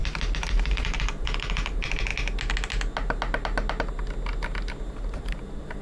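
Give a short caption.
Gasket-mount mechanical keyboard with light 48 g silver switches being typed on fast, a dense run of key clacks.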